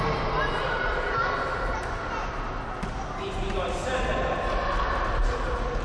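Children's voices calling and chattering in an echoing sports hall, with a ball thumping twice, about one and a half seconds in and near the end.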